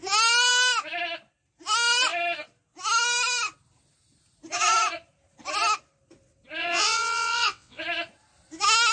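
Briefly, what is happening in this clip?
Young goat bleating over and over while lifted and held in someone's arms, the distress calls of a restrained kid.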